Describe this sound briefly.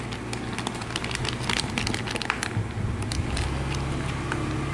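Thin plastic bag crinkling and rustling as it is handled and squeezed, in stretches with short pauses, while aloe vera drink runs from it into a ceramic mug.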